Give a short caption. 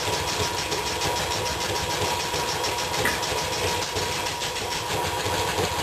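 Circa 1923 Brunner air compressor pumping, flat-belt driven by its original Westinghouse electric motor, running steadily as it builds up pressure, with a few brief drops in level.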